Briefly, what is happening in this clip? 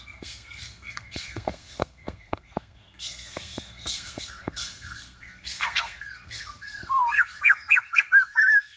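White-crested laughingthrush calling.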